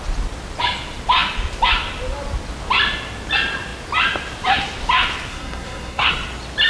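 Hunting dog barking in a steady run of short, high yelps, about one every half second.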